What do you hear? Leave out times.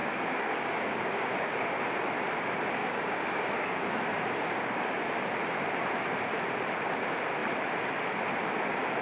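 A fast mountain stream rushing and splashing over rocks in a steady, even roar of white water.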